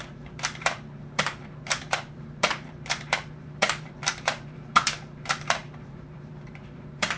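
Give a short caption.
Plastic clacks and snaps of a Nerf revolver-style blaster being worked and fired.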